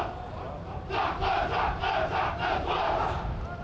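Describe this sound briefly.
A formation of police commandos chanting in unison as they jog, a rapid run of short, loud shouts of many voices together.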